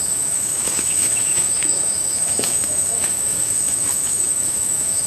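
Steady high-pitched chirring of insects, likely crickets, with a few faint clicks and rustles over it.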